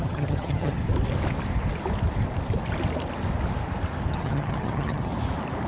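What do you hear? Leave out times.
Water lapping and splashing against an inflatable float tube on choppy lake water, with wind buffeting the microphone as an uneven low rumble.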